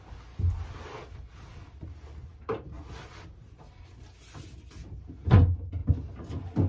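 A thin waterproof wallboard ceiling panel rubbing and scraping as it is slid into place overhead against aluminum ceiling beams, with a few knocks, two louder ones in the second half.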